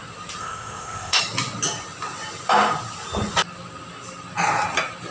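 Kitchen knife clinking and scraping against a ceramic plate while butter is spread on pancakes: several sharp clinks in the first few seconds, the loudest near the middle, then a short scrape near the end.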